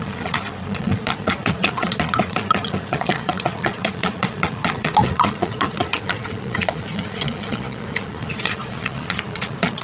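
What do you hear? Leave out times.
Silicone spatula stirring a wet egg-and-meal fishing bait mixture in a plastic bowl.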